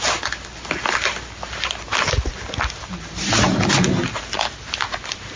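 Christmas wrapping paper crinkling and rustling in scattered sharp crackles as a dog noses and digs into a wrapped gift bag.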